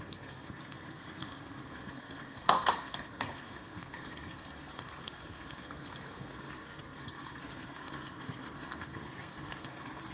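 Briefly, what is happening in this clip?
Lagman stew of meat and vegetables in blended tomato simmering in a pot, a faint steady bubbling with light crackle.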